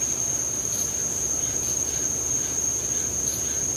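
Crickets trilling at night: one steady, high-pitched trill with fainter scattered chirps, over a low background rumble.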